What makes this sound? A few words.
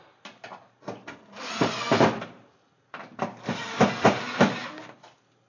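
impact driver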